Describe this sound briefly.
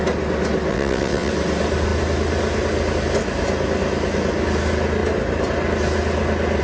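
Diesel engine of a concrete pump truck running steadily at a concrete pour, a continuous low drone with no break.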